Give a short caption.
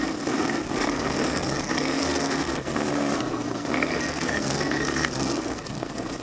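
Honda ATC185S three-wheeler's single-cylinder four-stroke engine running under way, its pitch stepping up and down with throttle and gear changes. Wind noise on the microphone.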